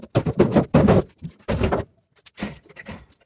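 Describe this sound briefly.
Domestic pigeons cooing, mixed with clusters of knocks and clatter from metal tin nest boxes being handled and set on the shelves.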